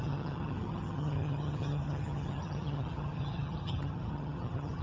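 Steady low outdoor background rumble with no distinct events, only a few faint ticks.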